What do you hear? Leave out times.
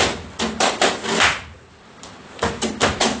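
Flamenco palmas and footwork.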